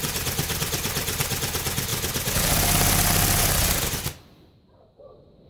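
Bionic Bird toy ornithopter held in the hand, its small electric motor driving the wings in a fast, buzzing clatter of rapid beats. It gets louder about halfway through, then cuts off suddenly as the wings stop.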